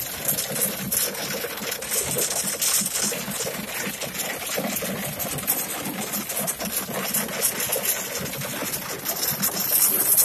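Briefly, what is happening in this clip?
Hail and rain pelting a car's roof and windscreen, heard from inside the cabin as a dense, continuous clatter of impacts.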